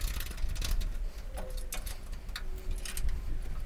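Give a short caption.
Small metal clicks and clinks of bolts, washers and nuts being handled and threaded by hand into a steel recovery-point bracket on a vehicle chassis.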